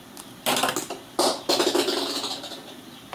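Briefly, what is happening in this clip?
Handling noise from a Kinder Surprise egg's plastic toy parts and wrapping.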